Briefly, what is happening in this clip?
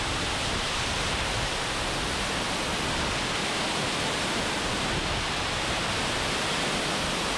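Waterfall pouring close by: a loud, steady noise of falling water that does not let up.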